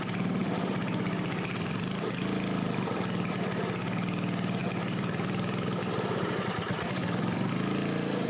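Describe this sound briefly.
Old 5 hp single-cylinder horizontal-shaft small engine running steadily on a bench test stand.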